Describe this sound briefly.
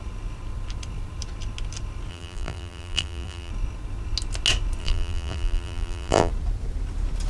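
A few sharp clicks and small knocks from handling a spark plug and its rubber plug boot.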